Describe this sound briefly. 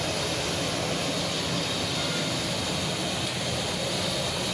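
Gas burners firing under large cooking pots, a steady, even rushing noise.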